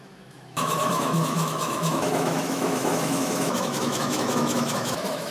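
A power tool with a spinning blade cutting into a wooden block held in a bench vise. Its motor comes on suddenly about half a second in and runs steadily and loudly through the cut.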